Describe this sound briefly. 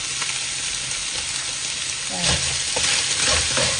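Kale and sliced pork sizzling steadily in a hot coated wok.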